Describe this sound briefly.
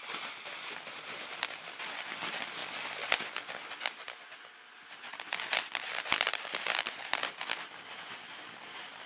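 Black Cat 1.21 Gigawatts 200-gram fountain firework spraying sparks: a steady hiss laced with crackling pops.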